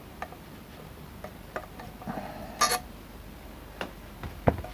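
Light scattered clicks and taps of a screwdriver and small bolts against a motorcycle stator cover while the new stator's mounting bolts are started. A sharper clack comes about three seconds in, and two duller knocks follow near the end.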